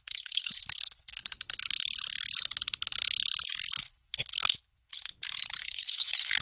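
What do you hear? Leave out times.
Medium-size ratchet wrench ratcheting in long runs of rapid, high, thin clicks, broken by a few short pauses.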